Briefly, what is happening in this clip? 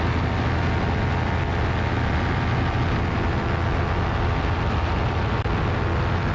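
Paramotor engine and propeller running steadily in flight, heard close up from the pilot's harness: an even, unchanging drone with a strong low hum.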